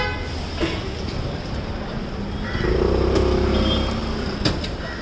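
Road traffic with a steady low engine rumble; a vehicle's engine grows louder for about a second and a half from around two and a half seconds in. A brief high tone sounds near the start and a sharp click about four and a half seconds in.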